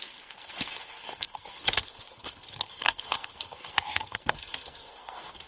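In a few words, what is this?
footsteps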